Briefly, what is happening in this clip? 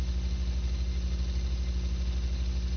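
Super 8 film projector running: a steady, unchanging low motor hum.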